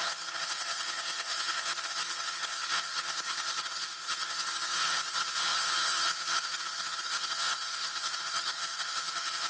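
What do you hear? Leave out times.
Gravity-feed paint spray gun hissing steadily as it sprays paint, over a steady mechanical hum.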